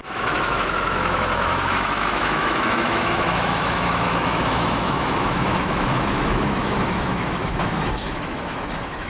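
A 4x4 expedition truck camper's engine running as the truck drives off, over steady city street traffic noise.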